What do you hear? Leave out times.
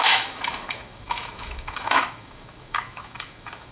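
Scattered plastic clicks and clacks from a vintage 1978 Kenner X-Wing toy as its R2-D2 wing switch is pressed and the wings are worked open.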